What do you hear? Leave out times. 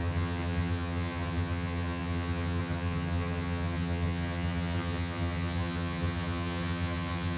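Amtrak Siemens Charger (ALC-42) diesel-electric locomotive running close by.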